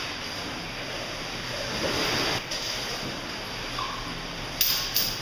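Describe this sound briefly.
Steady rush of running water in a cave.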